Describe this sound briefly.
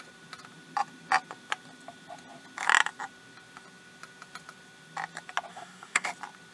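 Sporadic small clicks, taps and rustles of hands handling a plastic super glue bottle, wires and thin foil, with a faint steady hum underneath.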